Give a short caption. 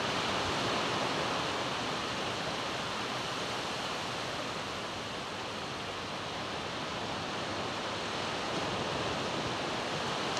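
Sea surf washing onto a flat sandy beach.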